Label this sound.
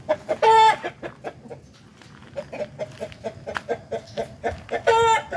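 chicken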